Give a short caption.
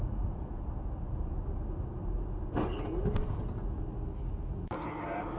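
Steady low rumble of engine and road noise inside a moving car, picked up by a dashcam.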